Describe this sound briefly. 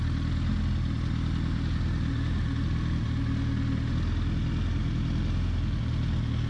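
Yamaha R1 RN19 crossplane inline-four engine in a Raptor quad, idling steadily through its twin exhaust silencers.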